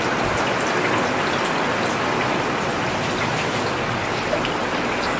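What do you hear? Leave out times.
Steady rain falling: a dense, even hiss of drops with a few brief louder ticks.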